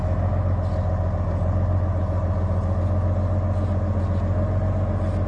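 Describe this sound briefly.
Komatsu D50A-17 crawler bulldozer's diesel engine running steadily under load while the dozer pushes soil and rocks with its blade.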